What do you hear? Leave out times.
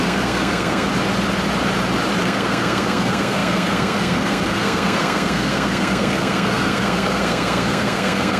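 Steady low mechanical drone over a constant hiss, with an unchanging hum underneath.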